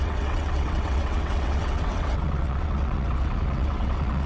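A John Deere tractor's six-cylinder diesel engine idling with a steady low drone. A hiss of wind over it drops away abruptly about halfway through.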